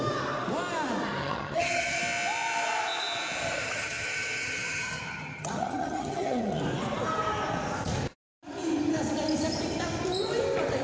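Gym scoreboard buzzer sounding steadily for about three and a half seconds, signalling the end of the third period. Around it, sneakers squeak on the hardwood court and a basketball bounces. The sound cuts out for a moment about eight seconds in.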